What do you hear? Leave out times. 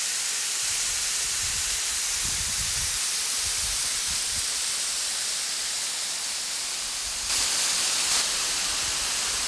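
Steady rushing water of a waterfall.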